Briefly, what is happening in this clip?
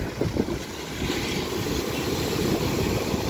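Storm-driven sea surf breaking and washing up a sandy beach: a steady, dense rush of noise that slowly swells and eases as the waves come in, with wind buffeting the microphone.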